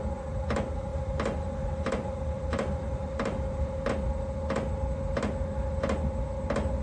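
Chinese diesel parking heater during ignition: its fuel dosing pump ticks steadily, about three clicks a second, over the steady whine of the combustion fan.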